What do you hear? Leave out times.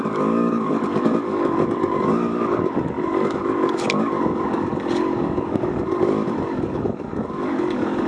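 Yamaha YZ250 two-stroke dirt bike engine heard up close from on board, revving up and down constantly as the throttle is worked along a tight trail.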